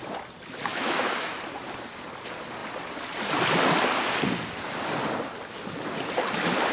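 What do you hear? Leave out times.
Small ocean waves breaking and washing up onto a sandy beach, the surf swelling and fading in three or four surges.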